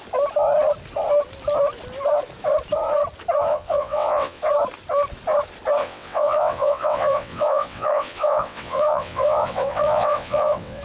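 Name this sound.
beagle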